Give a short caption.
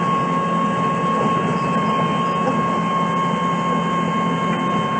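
2006 Orion VII CNG transit bus idling at a stop, its Cummins C Gas Plus inline-six natural-gas engine running steadily with a thin steady high whine over the engine hum.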